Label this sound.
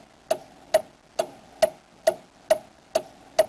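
clock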